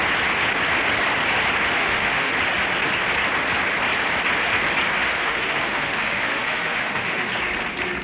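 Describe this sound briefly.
Studio audience applauding, heard through a narrow-band old radio recording. The applause is steady.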